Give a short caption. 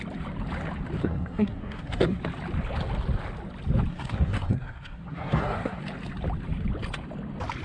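Wind buffeting the microphone over sea water lapping against a small outrigger fishing boat, with scattered light clicks and knocks.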